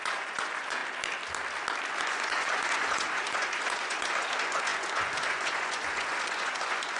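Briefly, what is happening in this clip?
A large audience applauding.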